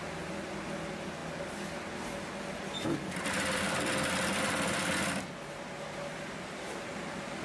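HR-4N industrial single-needle three-thread overseaming sewing machine running, with a click about three seconds in and then a louder, fast run of stitching for about two seconds before it drops back to a quieter steady running.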